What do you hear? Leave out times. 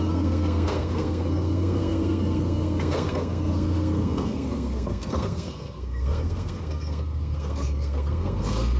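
Automated side-loader garbage truck collecting trash carts.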